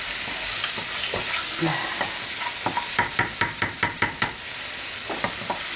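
Prawns, clams and onion sizzling in oil in a frying pan while a wooden spoon stirs them, frying off the flour for the sauce. Partway through, a quick run of about eight sharp clacks as the spoon knocks in the pan.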